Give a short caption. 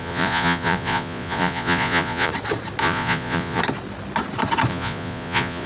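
Short, repeated scraping strokes of a small hand scraper on the edges of a painted ornamental frame, with a few brief pauses, distressing the paint so the dark base coat comes through.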